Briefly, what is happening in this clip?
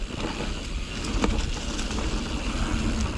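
A Nukeproof Mega full-suspension mountain bike riding down a dry dirt trail strewn with leaves: tyres rolling over dirt and leaves, with frequent knocks and rattles of the bike over bumps and a steady low rumble of wind on the microphone.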